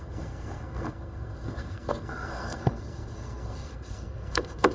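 Cloth wiping down a plastic engine air box cover: a faint rubbing, with a few light clicks near the end.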